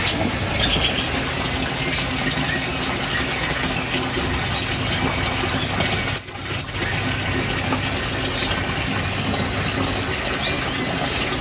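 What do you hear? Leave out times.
Songbirds calling in an aviary.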